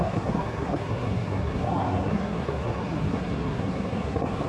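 Steady low engine and road rumble of a small open vehicle driving along a road, with a sharp knock about a second in and another near the end.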